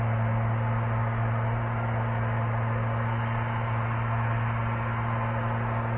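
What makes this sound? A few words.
machine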